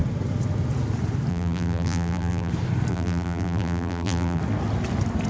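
Steady low outdoor rumble, with faint scattered clicks and ticks over it.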